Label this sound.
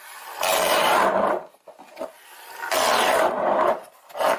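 toy motor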